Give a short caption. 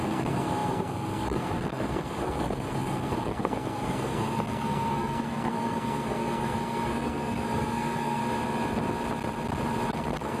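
Motorboat engine running steadily at speed while towing, over the rush of its churning wake and wind buffeting the microphone.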